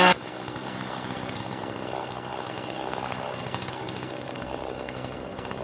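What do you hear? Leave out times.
Two-stroke chainsaw revving to full throttle.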